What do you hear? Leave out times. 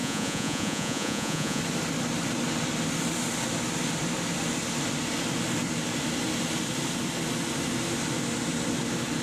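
Scania P94G 310 street-sweeper truck at work, its engine and sweeping gear running together in a loud, steady drone with a low hum underneath.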